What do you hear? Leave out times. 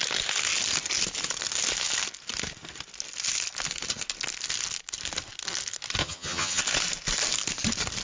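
Crumpled aluminium foil being crinkled and squeezed in the hands right up against a microphone.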